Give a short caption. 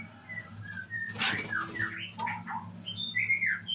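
White-rumped shama singing: three spells of quick, varied whistled notes that glide up and down.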